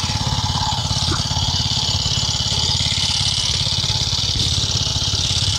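A small engine running steadily and faintly, with an even, rapid low pulsing that does not change, under a constant high hiss.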